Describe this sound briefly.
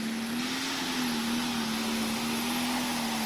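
Turbocharged diesel pulling tractor running at full throttle.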